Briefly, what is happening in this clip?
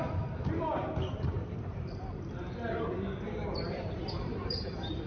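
A basketball bouncing on a hardwood gym floor, with distant voices of players and onlookers echoing in the large hall.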